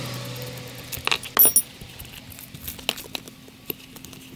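Small plastic clicks and taps as the brake-light switch is worked out of its housing on a moped's hand brake lever, with the sharpest clicks about one and a half seconds in.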